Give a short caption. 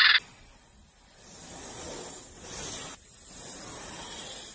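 Animal calls in sequence.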